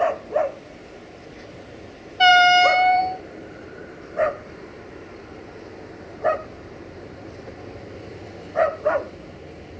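Diesel locomotive horn sounding two steady single-tone blasts of about a second each, several seconds apart, while a dog barks, mostly in pairs of short barks. A low engine rumble grows near the end as the locomotive approaches.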